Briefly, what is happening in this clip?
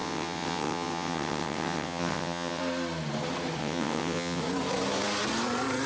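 Formula 1 car with a Honda RA619H 1.6-litre V6 turbo-hybrid engine running on track.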